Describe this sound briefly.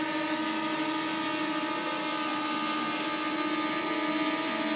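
DJI Mini 2 quadcopter hovering indoors on a test flight after a front-arm repair: a steady propeller whine whose pitch wavers slightly as the motors adjust.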